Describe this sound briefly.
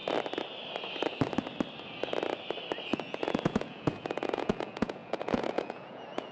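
Aerial firework shells bursting in quick succession, a dense run of sharp bangs and pops, over a high hissing tone that slowly falls in pitch.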